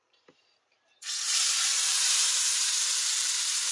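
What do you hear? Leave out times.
Oil-marinated skirt steak frying in a hot stainless steel frying pan.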